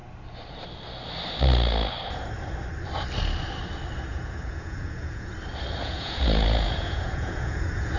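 A person snoring in sleep: two slow, heavy breaths about five seconds apart, each ending in a loud snore.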